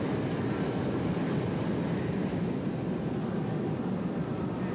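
Passenger train carriages rolling along a station platform: a steady, dense noise of wheels running on the rails.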